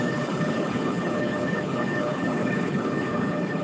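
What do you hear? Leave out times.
NJ Transit ALP-46A electric locomotive and its train pulling out: a steady loud rumble of wheels on rail.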